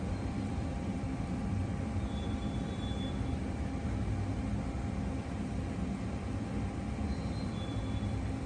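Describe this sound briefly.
Steady machine hum of a powered-up Mori Seiki ZL-35MC CNC lathe.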